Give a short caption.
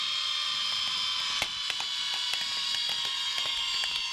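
Several handheld spark-fountain fireworks burning at once with a loud whistling hiss, the whistles sliding slowly down in pitch, over constant crackling and popping.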